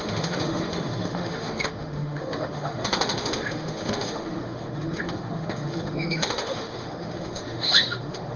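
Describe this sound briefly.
Indian ringneck parakeets calling with short, sharp squawks.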